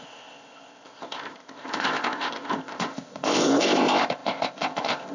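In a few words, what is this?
microwave oven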